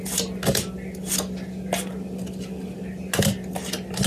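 Playing cards being handled and laid down on a table: a handful of sharp, irregular snaps, the two loudest in the second half, over a steady low hum.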